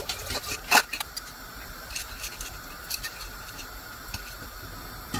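Stainless-steel bowl and spoon clinking and scraping against the rim of a steel pot as soaked rice and green gram are tipped in: several sharp clinks, the loudest about a second in. A steady faint hiss underneath.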